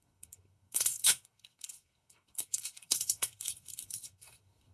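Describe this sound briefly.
Plastic cap and seal of a fish sauce bottle being twisted and pried open: a series of sharp plastic clicks and crackles.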